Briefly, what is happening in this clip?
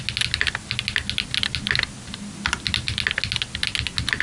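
Typing on a Zoom75 mechanical keyboard with a carbon-fibre plate, plate foam, Owlab Neon switches and GMK keycaps: dense runs of quick key clacks, broken by a few brief pauses.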